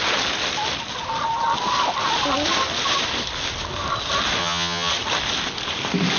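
Domestic chickens clucking faintly, with a drawn-out note about half a second in and a few short soft calls after it.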